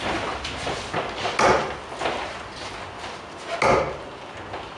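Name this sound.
dartboard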